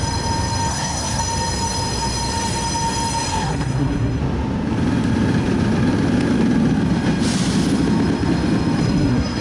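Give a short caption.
Norfolk Southern GE Dash 9-44CW diesel locomotive approaching.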